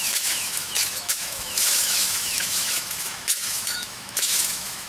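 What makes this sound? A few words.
machete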